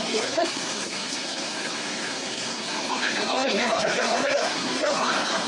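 Distant voices of spectators and players calling out across a soccer field over a steady hiss of light rain. The first half is quieter; the voices pick up and grow louder about halfway through.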